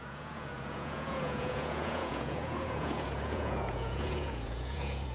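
UAZ Patriot SUV's engine running under load as it ploughs through deep snow and drives past close by, tyres churning snow; the sound swells as it approaches, is loudest in the middle and eases off near the end.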